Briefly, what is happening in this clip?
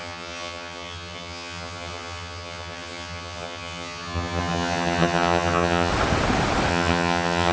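Seabirds calling faintly from the cliffs.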